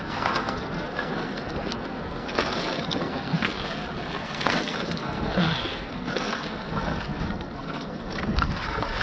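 Sea water sloshing and splashing around a bamboo raft as it is paddled, with wind rumbling on the microphone.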